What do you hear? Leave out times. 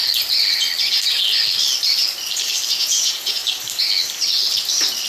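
Swiftlets twittering: a dense, continuous chatter of high chirps.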